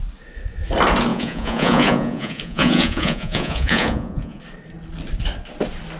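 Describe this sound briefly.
Hand brush sweeping and scraping grit and gravel across the perforated steel plates of a gold dredge's trommel into a dustpan, in repeated scratchy strokes with brief pauses.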